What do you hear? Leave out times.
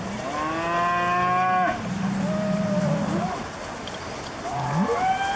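Cattle mooing repeatedly.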